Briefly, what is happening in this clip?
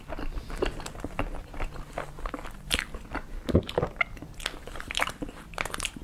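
Close-miked eating sounds from a lapel microphone: a person chewing a soft dessert, with many small clicks and snaps and a plastic spoon working in a plastic cup.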